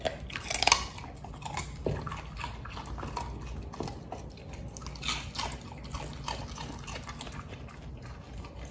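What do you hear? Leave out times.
A Welsh Corgi chewing and crunching chunks of vegetables picked from a plastic slow-feeder bowl, with scattered louder crunches and clicks.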